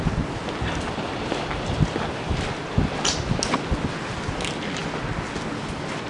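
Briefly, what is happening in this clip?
Wind buffeting the microphone, with footsteps on concrete and a few scattered clicks.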